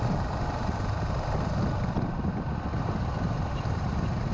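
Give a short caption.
Suzuki S40's single-cylinder engine running steadily at road speed, mixed with wind rush on the microphone.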